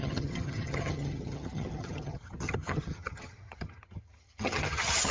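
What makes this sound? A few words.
paper bag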